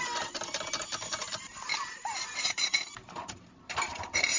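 Hydraulic floor jack being pumped by hand, a series of metallic clicks, lifting the front of a Land Rover Discovery 3. The clicking drops away briefly a little past three seconds in.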